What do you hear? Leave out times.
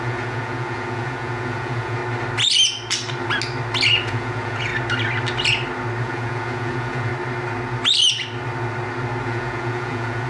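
Budgerigars chirping and chattering in quick short calls.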